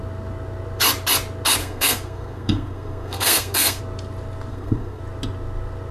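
Aerosol electrical contact cleaner (CRC QD) being sprayed onto a model train motor: about a dozen short hissing spray bursts, mostly in quick pairs, with pauses of a second or two between them.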